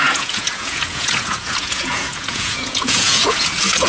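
Hand digging in waterlogged clay: wet mud squelching and muddy water sloshing, with short scrapes and splashes, the loudest about three and four seconds in.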